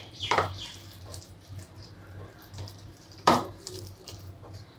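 Hand squishing and kneading a thick batter of grated raw potato and flour in a plastic bowl: faint wet mixing noises with two sharper knocks, about half a second in and about three and a half seconds in, the second the louder.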